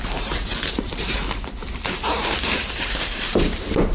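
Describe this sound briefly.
Clear plastic shrink-wrap film crinkling as it is peeled off a cardboard box and crumpled in the hand.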